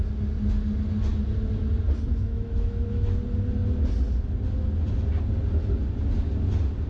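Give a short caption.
Inside a Schindler Waggon AG Be 4/6 tram under way: a steady rumble of wheels on the rails with scattered clicks over the track.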